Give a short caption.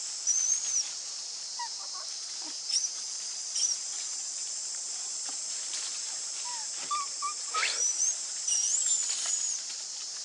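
Steady high-pitched drone of insects.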